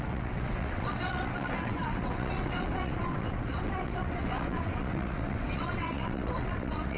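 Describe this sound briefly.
Subway train running at speed through an underground tunnel, heard from inside the front car: a steady, loud rumble of wheels on rail and running gear, with light rail clicks.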